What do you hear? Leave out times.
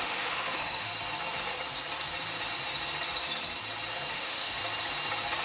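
Einhell TE-CD 18/50 Li BL brushless cordless drill in first gear, driving a 28 mm hole saw through a wooden board: a steady motor whine with the teeth cutting wood.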